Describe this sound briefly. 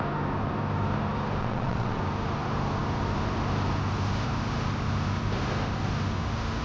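Car driving on a road: steady engine and tyre noise.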